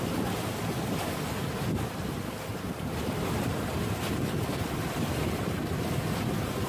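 Wind buffeting the microphone over water rushing and splashing past the hull of a solar electric outrigger boat under way, a steady noisy rush.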